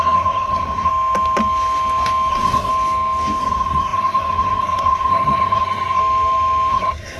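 NOAA Weather Radio's steady 1050 Hz warning alarm tone played through a Midland weather radio's speaker, with a fainter lower tone beneath it, announcing a special marine warning. It cuts off suddenly near the end, with a few faint clicks along the way.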